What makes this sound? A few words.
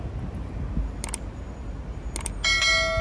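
bell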